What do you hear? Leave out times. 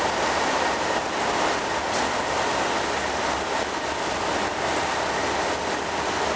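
Class 37 diesel locomotives' English Electric V12 engines running steadily as the pair moves slowly along the platform.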